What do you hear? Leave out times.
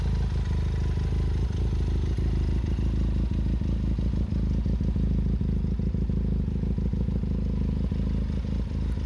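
Benelli TRK 502 X parallel-twin engine through an SC Project carbon slip-on with a cat-delete elbow, idling steadily.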